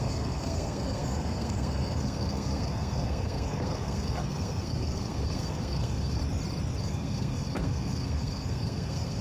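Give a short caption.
Crickets chirping steadily with a faint low rumble.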